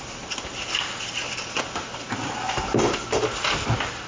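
Light clicks and knocks of a Kydex holster and pistol being picked up and handled on a workbench, sparse at first and busier in the second half, with one sharp click about three seconds in.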